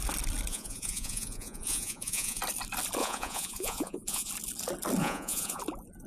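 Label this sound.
fish splashing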